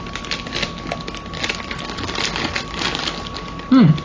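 Snack packaging crinkling as a pastry is taken out and broken into pieces, in irregular small crackles. Near the end a person gives a short falling "mm".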